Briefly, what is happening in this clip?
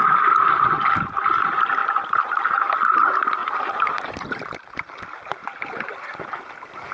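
Muffled underwater water noise picked up by a submerged camera: a steady rushing drone with irregular gurgling and occasional sharp clicks.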